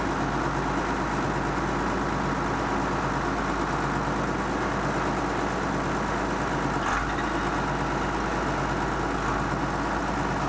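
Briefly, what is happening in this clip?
Loader tractor's engine running at a steady idle.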